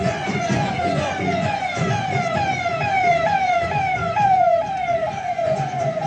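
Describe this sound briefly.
Emergency vehicle siren passing close by.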